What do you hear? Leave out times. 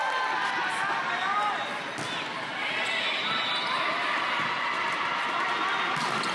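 Players and spectators calling out and shouting in a large hall during a youth volleyball match.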